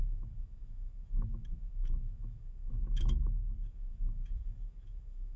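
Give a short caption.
Clinking and rattling of a vintage Tonka toy forklift's pressed-steel fork and mast parts as gloved hands work them apart, with scattered sharp metal clicks over a low rumble of handling.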